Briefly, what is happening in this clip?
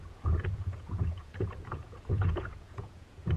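Small waves slapping irregularly against the hull of a sit-on-top kayak.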